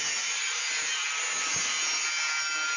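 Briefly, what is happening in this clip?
Handheld angle grinder with a cut-off disc cutting through a roll-formed black-coil steel shutter strip, running continuously with a harsh hiss and a high whine.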